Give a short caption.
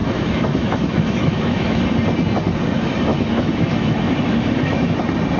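LHB passenger coaches of an express train running past at speed, a steady rumble with the wheels clattering rhythmically over the rail joints.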